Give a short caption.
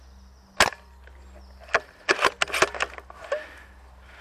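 Airsoft gunfire in the field.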